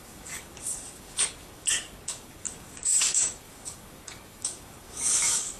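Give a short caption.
Close-up mouth sounds of a person eating snow crab legs: wet smacks, sucking and small clicks as the meat is pulled from the shells.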